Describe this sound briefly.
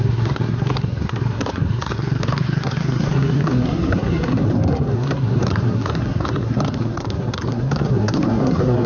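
Several horses' hooves clip-clopping at a walk on a concrete path, the hoofbeats overlapping in a dense, continuous clatter. A steady low rumble runs underneath.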